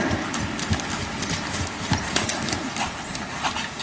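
Ridden horse's hoofbeats on a sand arena, a loose run of irregular soft knocks.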